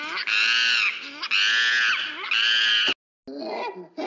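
Four high-pitched, monkey-like screeches in quick succession, each rising and falling in pitch. They cut off abruptly about three seconds in.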